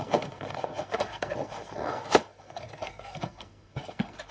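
A small cardboard gift box being opened by hand: irregular rustling, scraping and tapping of the cardboard flaps, with one sharper snap about two and a half seconds in.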